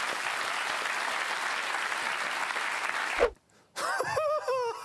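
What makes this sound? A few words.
audience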